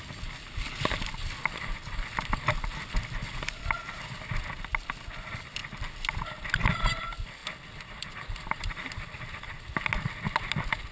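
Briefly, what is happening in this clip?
Mountain bike jolting over a rough forest trail: an irregular run of knocks and rattles.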